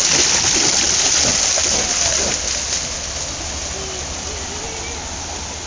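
A parti poodle leaping and splashing through shallow creek water, loud and choppy for the first two and a half seconds. After that comes the quieter steady rush of the stream.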